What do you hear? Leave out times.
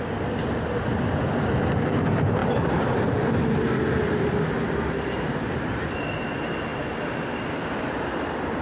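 City street traffic: the steady hum of buses and other vehicles.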